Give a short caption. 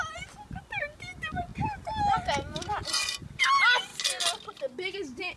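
Voices making drawn-out wailing, whining sounds with no clear words, the pitch sliding up and down.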